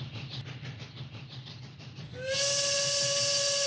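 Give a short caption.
A steam train running with a steady rhythmic rumble.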